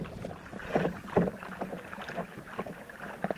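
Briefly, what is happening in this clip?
Kayak paddling on calm water: the paddle blades dipping and splashing with each stroke, with dripping water and short light knocks.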